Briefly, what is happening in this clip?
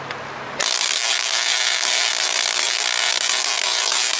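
Tesla coil discharging.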